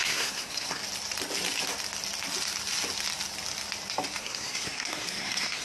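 Rice sizzling and crackling as it is stir-fried in a frying pan, with a wooden spatula scraping and knocking against the pan in many short clicks.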